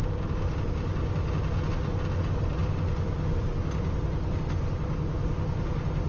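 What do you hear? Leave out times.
Steady drone of a Peterbilt semi-truck's diesel engine and road noise while cruising on a highway.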